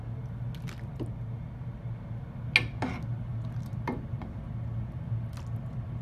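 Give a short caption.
A ladle stirring and scooping soup in a pot, liquid sloshing and dripping, with a few light clinks of the ladle against the pot.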